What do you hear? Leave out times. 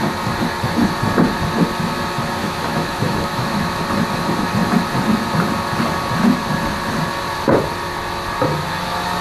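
Clatter and knocks of metal and plastic bowls being handled over a steady mechanical hum.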